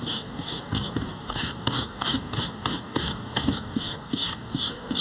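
Brush scrubbing the gunk-coated copper windings of a vacuum-tube TV's deflection yoke wet with denatured alcohol: faint, irregular scratchy strokes, a few a second.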